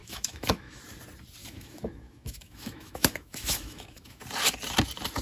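Cardboard baseball cards being thumbed through by hand: quiet, scattered flicks and sliding rustles as cards are moved from stack to stack, coming more often near the end.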